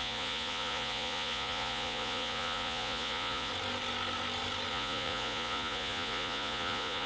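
Impact gun running continuously with a steady rattle and whine, cutting in abruptly and holding at one speed, driving the screw of a motorcycle lift jack.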